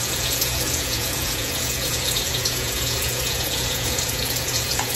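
Steady, even rushing noise with a faint low hum underneath, the sound of a small bathroom with a running tap or an exhaust fan.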